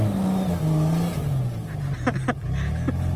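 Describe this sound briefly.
Toyota Tacoma pickup's engine revving hard as it drives up through deep snow.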